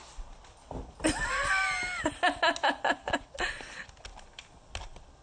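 Siberian husky vocalizing: one gliding call, then a quick run of short pulsed yips. There are a few soft knocks as paper rolls are knocked over.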